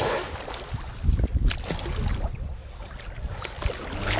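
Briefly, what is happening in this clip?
Seabob underwater scooter's electric jet drive heard underwater: a steady low hum with rushing water and bubbles.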